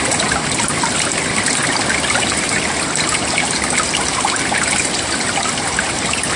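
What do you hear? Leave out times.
Steady trickling, splashing running water, a continuous hiss full of fine crackles that keeps an even level.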